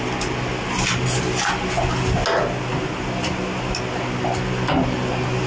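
Scattered clicks and light knocks of hands pushing wire connectors onto the terminals of a washing machine's new motor capacitor and handling its plastic parts, over a steady low hum.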